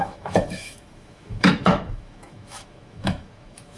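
Kitchen knife scoring a king oyster mushroom on a wooden cutting board, the blade knocking on the board in a handful of sharp taps. The loudest are two close knocks a little under two seconds in.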